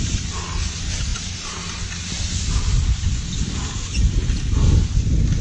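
Wind rumbling on the microphone over the hiss of a ski and bike tyre running over snow on a ski-bike, with faint puffs of heavy breathing about once a second.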